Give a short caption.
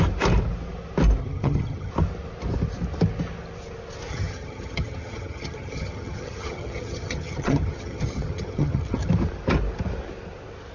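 Irregular knocks, clicks and rattles of plastic and metal as a Vauxhall Corsa E's pedal box is pulled forwards and worked free of the bulkhead.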